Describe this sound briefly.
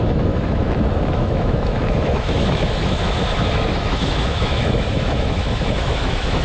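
Wind buffeting the microphone of a bike-mounted camera at racing speed, a steady loud rush.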